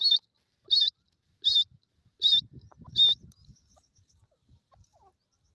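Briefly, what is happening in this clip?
Grey francolin calling.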